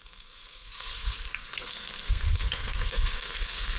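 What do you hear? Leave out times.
Peeled eggplant slices sizzling in hot oil in a frying pan, a dense steady hiss full of small crackles and pops, with a low rumble underneath.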